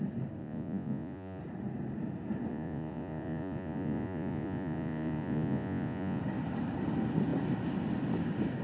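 CSX freight train passing close by, led by a GE diesel-electric locomotive with a C40-8W (Dash 8) second: diesel engines running and steel wheels rolling on the rails in a steady rumble that grows a little louder as the locomotives go past.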